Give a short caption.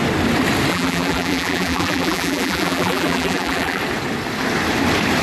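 Small Mediterranean waves surging and washing ashore over rocks and sand.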